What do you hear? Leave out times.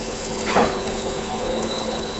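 Steady hum and hiss of operating-room surgical equipment.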